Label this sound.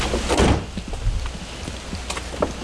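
car door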